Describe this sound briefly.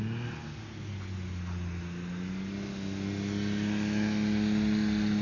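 Engine of a small side-by-side utility vehicle driving.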